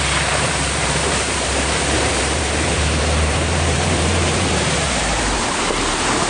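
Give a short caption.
Off-road SUV engine running with a low steady drone under a loud, even rushing noise.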